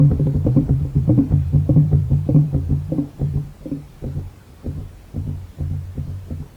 Sound effects > Objects / House appliances
Plastic bottle wobble
Stereo recording of plastic bottle rolling back and forth naturally
Push, wobble, Plastic, bootle